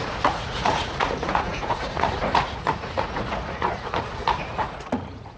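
A horse's hooves clip-clopping at a walk, about three strikes a second, as a horse-drawn hansom cab pulls away, growing fainter as it recedes.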